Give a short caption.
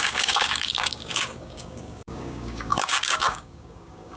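Car tyres rolling over and crushing a string of objects on asphalt, among them a plastic toy figure.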